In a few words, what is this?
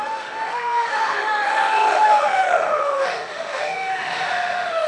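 human rooster imitation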